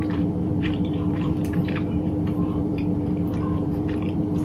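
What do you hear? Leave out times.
A person chewing a mouthful of chewy Korean rice cakes (tteokbokki), with many small wet mouth clicks over a steady low hum.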